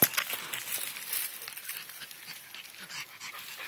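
A dog panting, with one sharp knock just after the start.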